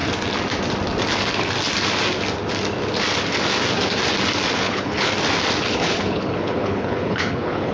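Clear plastic bag crinkling and rustling in irregular bursts as a pair of over-ear headphones is unwrapped from it, busiest in the middle and tapering off, with one sharp click near the end.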